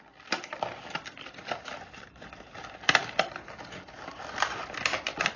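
Irregular clicks and taps of plastic parts and packaging being handled while a small ring light is unpacked, with the loudest knocks about three seconds in.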